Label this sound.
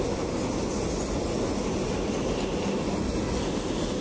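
train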